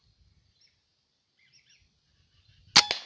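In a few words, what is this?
air rifle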